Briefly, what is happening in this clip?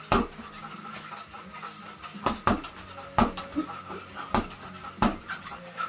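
Gloved punches smacking a homemade reflex bag, a padded ball on a spring-mounted rod, in sharp single hits and quick pairs at irregular intervals.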